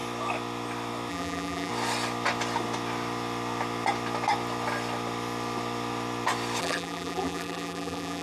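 Steady electrical hum with a few light knocks and clunks as a wooden block and steel jack stands are handled.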